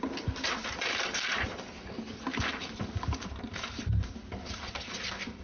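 Paper rustling as pages of a booklet are leafed through and handled, in uneven bursts, with a dull thump about three and a half seconds in.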